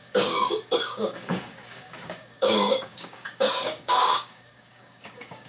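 A person coughing several times in short, harsh bursts, the strongest about two and a half and four seconds in.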